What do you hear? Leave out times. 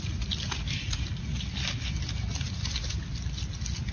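Dry leaf litter crackling and rustling under macaques moving over the forest floor.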